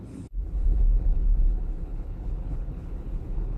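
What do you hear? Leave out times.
Gantry car wash machine running over the car, heard from inside the cabin: a steady rumble with a humming tone.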